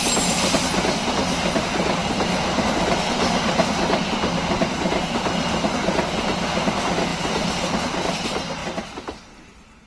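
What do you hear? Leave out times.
Indonesian diesel-hauled passenger train.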